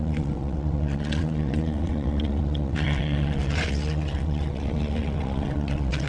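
A car's engine idling, a steady low hum heard inside the cabin, with light rustling of paper wrappers and a napkin and soft chewing sounds over it.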